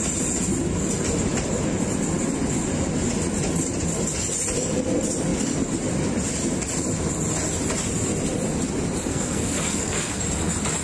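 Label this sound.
train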